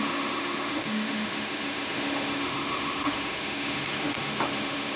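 3D printer running: a steady hum of several even tones, with a higher tone that stops about a second in and three faint clicks.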